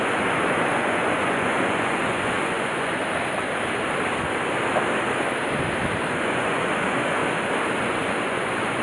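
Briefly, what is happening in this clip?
Steady rushing of a stream's flowing water, an even noise that does not change.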